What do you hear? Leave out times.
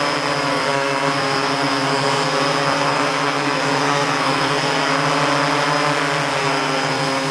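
MikroKopter hexacopter's six motors and propellers heard from the camera on board, a steady hum of several tones at once.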